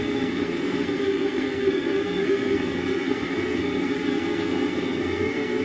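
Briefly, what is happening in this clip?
Baratza electric burr grinder running steadily, grinding coffee beans into a 58 mm portafilter, with a whir holding several fixed tones.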